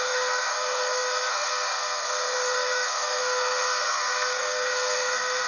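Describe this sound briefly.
Vacuum cleaner motor running steadily: a constant whine over a hiss, with no low rumble and no change in pitch or level.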